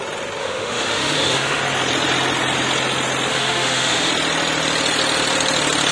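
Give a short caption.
John Deere tractor's diesel engine pulling a trailer loaded with soil.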